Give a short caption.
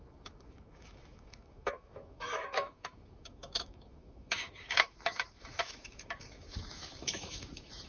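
Irregular handling noise.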